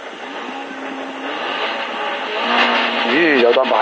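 Race car's engine running at idle, heard from inside the cabin, quiet at first and building in level; a voice speaks near the end.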